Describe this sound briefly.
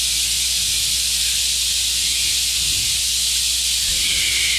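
Steady background hiss of a phone microphone recording, with no speech.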